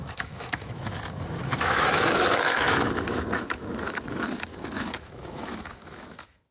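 A rolling, scraping noise with scattered sharp clicks. It swells to its loudest about two and a half seconds in, then fades away and cuts off shortly before the end.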